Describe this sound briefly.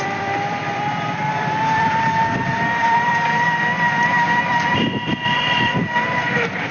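Auto-rickshaw ride.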